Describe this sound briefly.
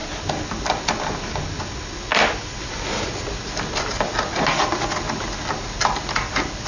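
Irregular light clicks, knocks and scrapes of hard plaster rock castings being handled and set against each other, with a few sharper knocks.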